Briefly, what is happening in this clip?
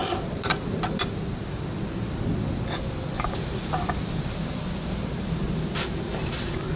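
Hand sanding of small wooden craft pieces with a flexible sanding block, in quick back-and-forth strokes. A few light clicks and knocks come first.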